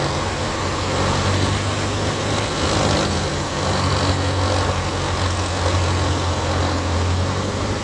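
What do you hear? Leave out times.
Van's RV-4 light aircraft's piston engine and propeller droning steadily, heard inside the cockpit with airflow noise, on approach to land.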